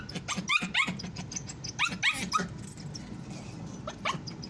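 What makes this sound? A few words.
puppy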